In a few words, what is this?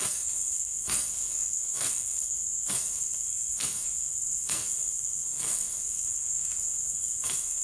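slashing blade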